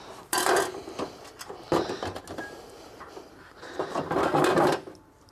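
Parts and tools being handled while mounting a skid plate and its hardware: a few sharp knocks and rubbing noises, with the longest and loudest stretch of rubbing near the end.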